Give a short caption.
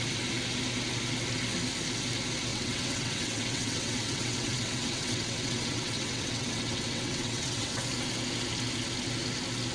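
Beef steaks sizzling steadily as they fry in butter in a nonstick pan.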